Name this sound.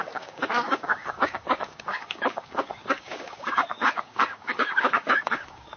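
duck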